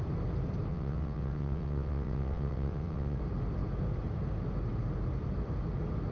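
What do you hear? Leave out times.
Steady cabin noise of an Airbus A320 airliner in flight: a constant deep rumble of engines and airflow with a faint steady hum above it.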